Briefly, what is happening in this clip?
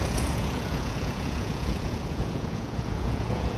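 JR Central 313-series electric train standing at the platform with its onboard equipment running: a steady low hum and rumble.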